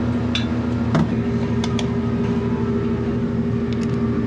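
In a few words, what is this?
vacuum pump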